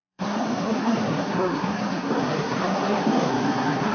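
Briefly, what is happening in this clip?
Steady background road traffic noise.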